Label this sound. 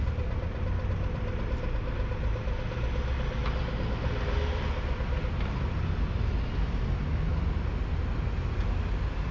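bus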